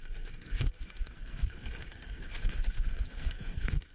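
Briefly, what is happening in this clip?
Mountain bike riding fast down a dirt forest trail, heard from the rider's camera: a continuous rushing noise with frequent sharp knocks and rattles as the bike goes over bumps.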